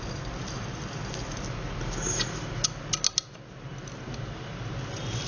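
Small steel open-end wrench clinking against the brass pivot nut of a pair of old steel scissors as the nut is turned, a few sharp metallic clicks in quick succession about halfway through. A low steady hum lies underneath.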